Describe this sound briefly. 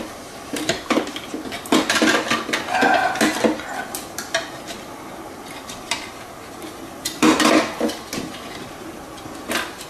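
Hard plastic parts of a Roomba clean base clicking, knocking and scraping against each other and the stone countertop as they are handled, while the suction motor is worked out of its plastic housing. The knocks are irregular.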